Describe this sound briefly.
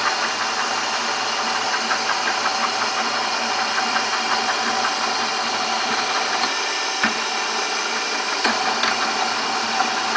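Jarbe F2-CM universal milling machine running its power feed on all three axes at once, the feed gearbox giving a steady whining hum with a few short clicks.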